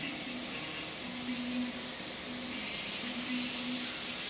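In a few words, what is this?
machine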